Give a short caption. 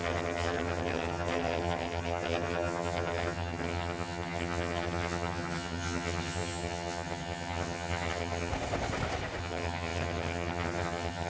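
Heritage passenger carriage rolling along the track at speed, its wheels clattering steadily over the rails, heard from an open carriage window with the rush of passing air.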